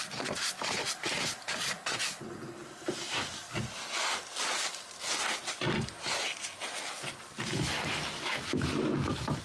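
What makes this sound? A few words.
scraping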